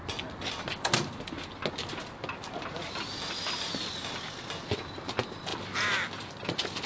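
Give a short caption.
Outdoor ambience of a football being kicked around on pavement: scattered knocks and scuffs at an uneven pace.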